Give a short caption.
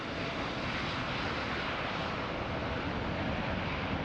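Airliner taking off, its engines at takeoff power.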